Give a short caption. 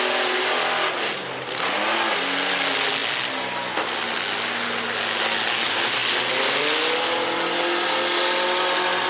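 Demolition-derby mini-truck engines revving hard, their pitch climbing and falling again and again as the trucks push and ram one another.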